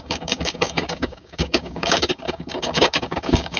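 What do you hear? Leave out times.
Ratchet wrench clicking rapidly as it backs out tight, bent screws from an electric motor's end housing, played back sped up so the clicks run together into a fast chatter, broken by a few short pauses.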